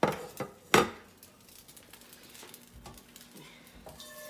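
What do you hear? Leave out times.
Kitchenware knocking on the counter.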